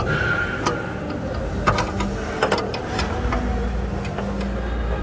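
Irregular sharp metal clicks and knocks of a wrench working on the downstream exhaust O2 sensor, over a steady low hum.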